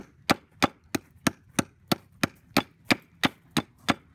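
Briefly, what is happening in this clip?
Small hatchet chopping into a wooden spoon blank resting on a wooden block, thinning down the handle.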